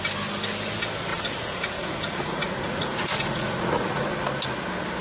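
A car's turn-signal indicator ticking steadily over a low engine hum inside the vehicle, with two sharper clicks about three seconds in and again a second and a half later.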